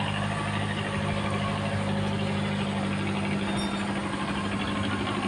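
A machine running with a steady low hum, even throughout.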